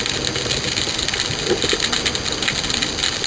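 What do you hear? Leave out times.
Underwater reef ambience: a steady crackle of many tiny clicks, the sound of snapping shrimp among the rocks.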